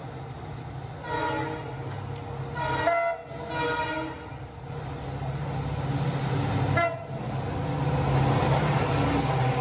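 WDP4D diesel locomotive approaching and sounding its horn in several blasts over a growing engine rumble. About six and a half seconds in, the locomotive and its coaches pass close by with a loud, rushing noise.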